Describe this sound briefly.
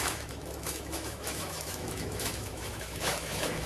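Crackling and rustling of a plastic snack packet being handled and opened.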